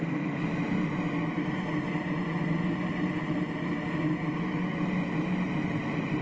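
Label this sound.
primus stove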